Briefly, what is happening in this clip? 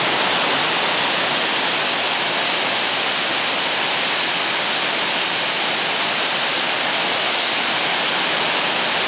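Large waterfall pouring down steep rock slabs, heard close up at its base: a loud, steady rushing hiss that does not change.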